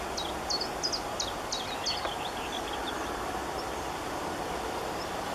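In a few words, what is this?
songbird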